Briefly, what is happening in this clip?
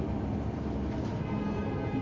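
Rear interior of a 2004 Neoplan AN459 articulated transit bus, its Caterpillar C9 ACERT inline-six diesel running with a steady low rumble.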